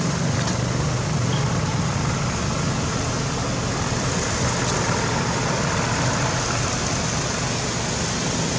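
Road traffic and vehicle engines running nearby: a steady low rumble with a hiss over it, without a break.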